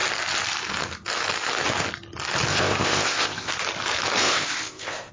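Crinkly packaging being handled and pulled open, a dense run of crinkling and rustling that dies down near the end.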